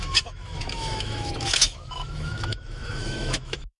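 Police siren wailing, its pitch sliding slowly down and then back up, over the engine and road rumble of a moving car, with a few short clicks. The sound cuts off abruptly just before the end.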